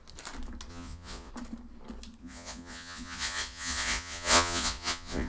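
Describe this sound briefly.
Baseball card pack wrappers being torn open and crinkled, an irregular run of crackles and rips with a few sharper snaps.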